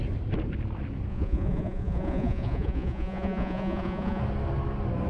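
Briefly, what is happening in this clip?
Sea-Doo RXP 215 jet ski's supercharged three-cylinder four-stroke engine running hard at speed.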